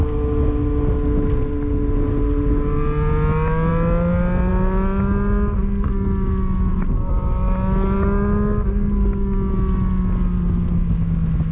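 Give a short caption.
Motorcycle engine pulling up through the gears.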